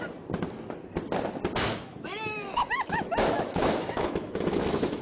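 Aerial fireworks bursting: a dense run of sharp bangs and crackles.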